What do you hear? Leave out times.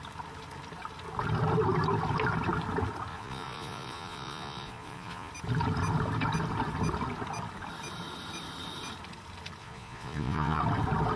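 Scuba diver's exhaled bubbles rushing from the regulator, heard underwater.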